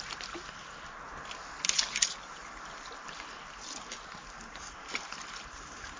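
Steady rush of flowing river water, with a short run of sharp clicks about one and a half seconds in.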